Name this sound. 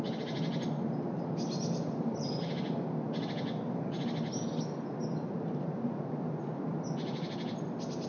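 birds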